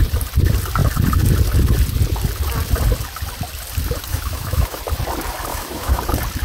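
Gusty wind rumbling on the microphone, rising and falling irregularly, with faint scattered crackles.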